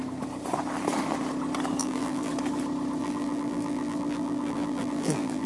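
A car engine idling steadily, with a few light clicks over it.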